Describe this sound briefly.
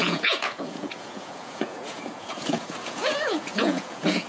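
Seven-week-old White Swiss Shepherd puppies play-fighting, with short growls and high yaps coming in quick, uneven bursts.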